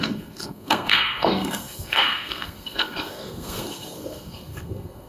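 Snooker balls clicking in a quiet arena: a few sharp clicks about a second in, from the cue tip on the cue ball and ball-on-ball contact, then a couple more spaced clicks over the next two seconds.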